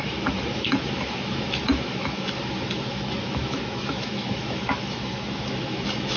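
Crispy fried lumpia (spring roll) being scooped through a bowl of shredded red cabbage and onion: a few sharp clicks and crackles, the loudest right at the start. A faint crunch comes from a bite near the end.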